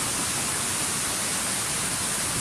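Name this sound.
waterfall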